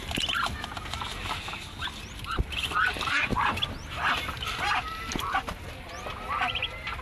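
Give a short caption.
Muscovy ducklings peeping, many short chirps throughout.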